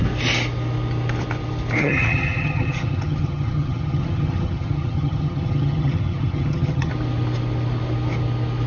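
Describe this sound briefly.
Scattered clicks and knocks of small plastic and metal hardware being handled as clips and washers are fitted onto a hood bug deflector.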